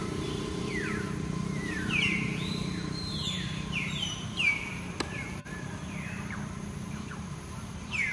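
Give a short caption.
Short, high-pitched animal calls, each sliding down in pitch, repeated irregularly over a steady low hum.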